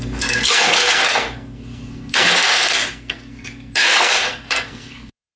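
Metal clattering like kitchenware knocking together, in three loud bursts with a shorter fourth, over a steady low hum; it cuts off suddenly near the end.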